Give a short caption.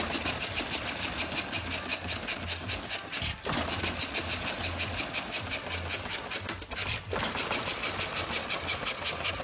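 Ajax sideshaft hit-and-miss gasoline engine running under its governor.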